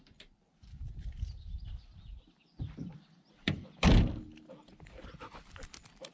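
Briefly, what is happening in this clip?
The Peugeot Boxer van's rear doors are shut one after the other.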